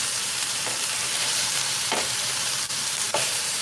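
Chunks of beef sizzling steadily as they sear in a hot pan, with a few sharp clicks as metal tongs turn the pieces.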